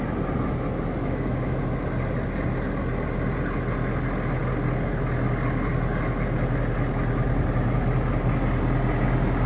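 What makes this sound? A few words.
diesel engine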